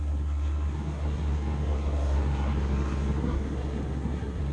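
Motorcycle under way: engine running with a steady low rumble, getting a little louder about two seconds in.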